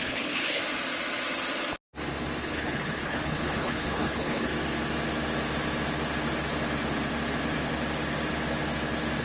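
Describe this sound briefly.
Tractor engine running steadily at constant speed beside a slurry tanker being filled by suction hose from an effluent bladder, with a thin steady whine over the engine hum.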